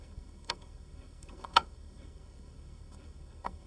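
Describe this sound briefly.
Hamster chewing a cicada: scattered small sharp crunches.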